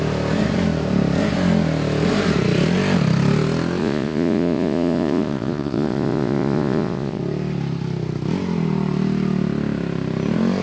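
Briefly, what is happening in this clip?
Honda CRF150R dirt bike's freshly rebuilt single-cylinder four-stroke engine being ridden.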